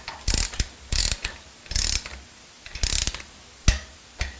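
Ratchet wrench clicking in short strokes as it tightens a cylinder-head hold-down nut, in several runs about a second apart, with a single sharp click near the end.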